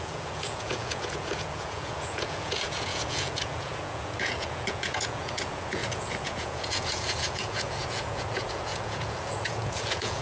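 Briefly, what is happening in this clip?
Hand screwdriver driving screws into a boat seat's metal slide-track mounting plate: scattered small clicks and scrapes of metal on metal.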